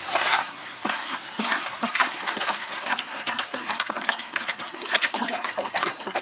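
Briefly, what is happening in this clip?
Ice cubes and lemon-mint juice sloshing and clinking in a plastic bucket as it is stirred hard with a wooden paddle: a quick, irregular run of splashes and knocks.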